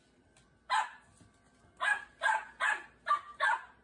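Young Great Bernese (Great Pyrenees × Bernese mountain dog cross) barking: a single bark, then after a short pause a quick run of six barks, about two and a half a second.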